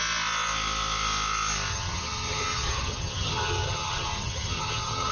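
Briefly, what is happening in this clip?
Bench grinder running a Scotch-Brite light deburring wheel with a steel ball peen hammer head held against it: a steady motor hum under the scrubbing of the abrasive wheel on the metal.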